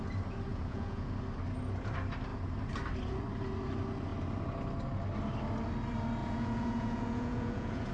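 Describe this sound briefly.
Skid steer loader's diesel engine running steadily, heard from inside the cab.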